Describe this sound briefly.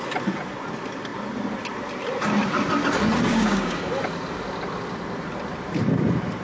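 Cars idling in a queued lane, heard from inside a car, with indistinct voices nearby.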